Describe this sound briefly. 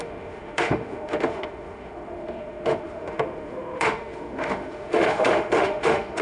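A garden hoe chopping into dry soil.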